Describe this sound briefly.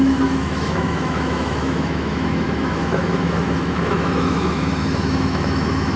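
Caterpillar M322F wheeled excavator's diesel engine running steadily while the machine works its hydraulics.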